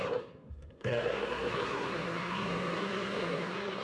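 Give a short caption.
Single-serve personal blender running with its cup pressed down on the motor base, blending a thick protein smoothie in a cup filled past the max fill line.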